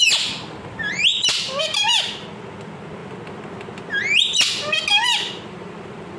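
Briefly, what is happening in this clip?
Blue Indian ringneck parakeet calling.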